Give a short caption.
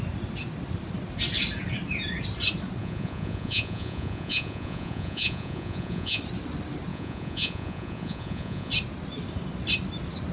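Pet parakeets chirping.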